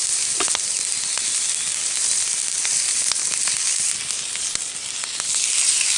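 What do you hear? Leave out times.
Steak sizzling in oil on a skillet over a wood campfire, with the fire crackling in sharp pops.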